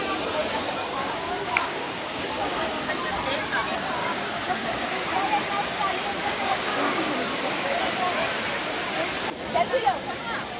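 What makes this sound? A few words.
waterfall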